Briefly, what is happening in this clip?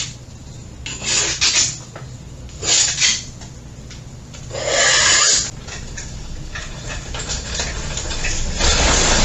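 A paint-covered spreader dragged through wet acrylic paint on a flat panel, making four short scraping strokes.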